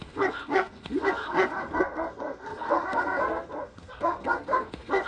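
Several dogs barking and yelping, short high calls overlapping at several a second.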